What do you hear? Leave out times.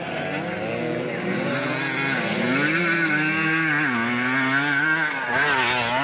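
Classic motocross bike engines racing around a dirt track, several at once. Their pitch rises and falls over and over as the riders open and close the throttle.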